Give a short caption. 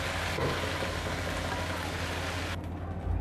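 Boneless chicken pieces sizzling in oil in a non-stick wok as a wooden spatula stirs them.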